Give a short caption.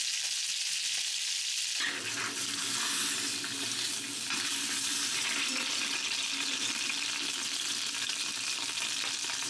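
Beef roll-up sizzling in hot oil in an iron frying pan, a loud, steady frying hiss.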